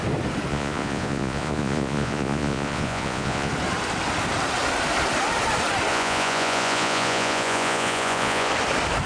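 Fountain water jets and a water-wall cascade splashing steadily into a shallow basin.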